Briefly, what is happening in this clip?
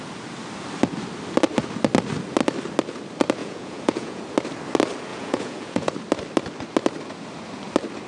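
Fireworks display: aerial shells bursting in a rapid, irregular string of sharp bangs, often several in quick succession.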